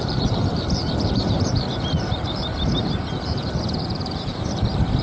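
Many small birds chirping and twittering, with a quick run of about six identical chirps a little over two seconds in, over a low, uneven rumble.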